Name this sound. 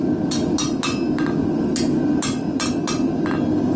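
hammer on anvil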